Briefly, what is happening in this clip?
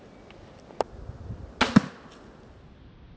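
Scoped crossbow firing.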